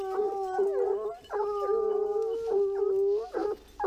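A pack of Gascon Saintongeois hounds baying in long, drawn-out howls, several voices overlapping, giving tongue on wild boar. The notes break into shorter cries near the end.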